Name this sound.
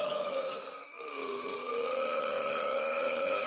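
burp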